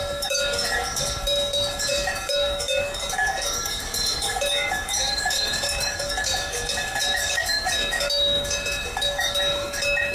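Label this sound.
cowbell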